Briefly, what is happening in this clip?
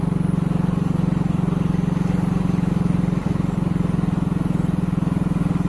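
A vehicle engine running at a steady pitch while travelling.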